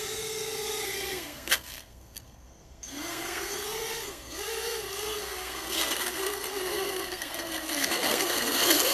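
Swellpro Spry+ quadcopter's motors whining at hover, then winding down about one and a half seconds in as the drone drops onto the water with one sharp splash. The motors spin back up with a wavering pitch, churning a loud hiss of spray from the water near the end, then settle into a steady hovering whine.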